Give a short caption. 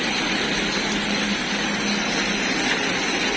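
BOPP tape slitter-rewinder running, a steady machine noise with a constant hum as its shafts and chain drives turn, slitting film and winding it onto rolls of tape.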